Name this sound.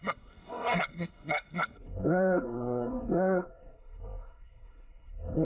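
goose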